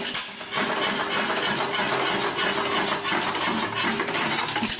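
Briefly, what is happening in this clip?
Barn-fresh 5 HP Galloway round-rod hit-and-miss engine running, a fast, steady mechanical clatter of its turning gear and flywheels.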